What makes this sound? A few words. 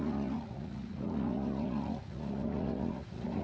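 ATV engine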